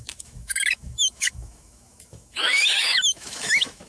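A mouse squeaking from cover: several short, high squeaks that glide up and down in pitch, with one louder rasping burst a little past the middle.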